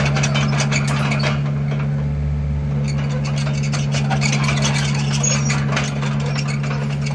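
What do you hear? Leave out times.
2010 Takeuchi TB175C midi excavator's diesel engine running steadily.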